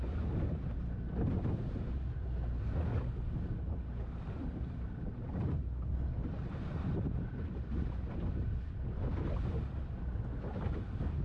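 Wind buffeting the microphone and water rushing and splashing past the hull of a motorboat under way, swelling irregularly every second or two.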